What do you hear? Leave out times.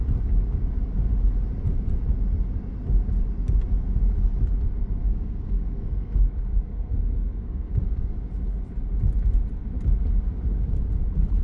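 Car driving on a mountain road: a steady low rumble of engine and tyre noise, unbroken throughout.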